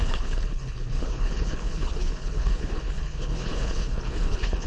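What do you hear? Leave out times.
ATV engine running steadily while under way.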